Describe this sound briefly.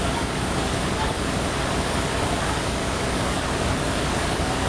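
Steady, loud rushing noise from a large burning house fire being fought with fire hoses.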